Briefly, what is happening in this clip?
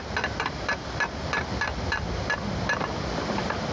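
Canal lock paddle gear being wound up with a windlass.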